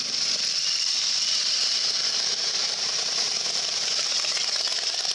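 Motorcycles riding through a shallow ford: a hiss of water spray thrown up by the wheels, swelling about a second in, over the rapid exhaust beat of a motorcycle engine, which grows more prominent near the end.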